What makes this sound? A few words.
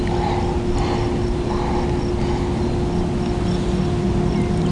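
ambience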